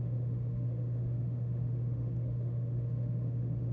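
RV air conditioner running on inverter power from the batteries with its compressor on: a steady low hum under an even rush of air.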